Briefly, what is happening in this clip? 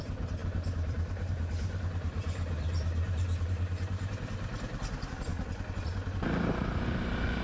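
Yamaha Ténéré motorcycle engine running steadily at low revs.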